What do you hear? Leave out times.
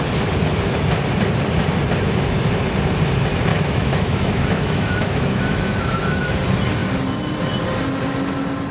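An R62A subway train on the 1 line passes close by on elevated track, with a steady loud rumble of wheels on rail.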